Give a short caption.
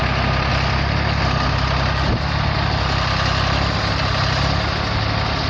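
The four-cylinder turbo diesel engine of a 2007 Terex 760B backhoe runs steadily at idle.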